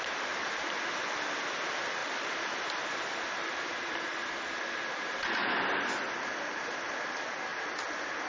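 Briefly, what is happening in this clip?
Steady mechanical hum of an industrial waste shredder's machinery.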